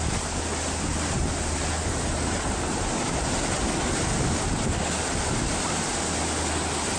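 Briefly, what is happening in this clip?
Ocean surf breaking and washing over the shallows.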